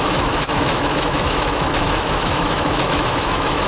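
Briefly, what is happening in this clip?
Steady road and tyre noise inside a Subaru Forester's cabin at expressway speed on a wet road, with a low, even drone.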